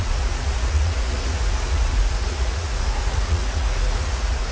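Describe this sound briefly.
Wind rushing over a ferry's open deck and buffeting the microphone: a steady hiss over a heavy low rumble.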